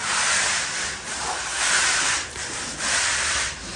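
A plastering tool scraping over fresh cement render on a wall, in long repeated strokes about one a second.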